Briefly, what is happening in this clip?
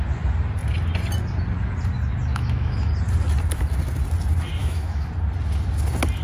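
A few scattered sharp clicks as a Steller's jay pecks peanuts in a bowl, over a steady low rumble.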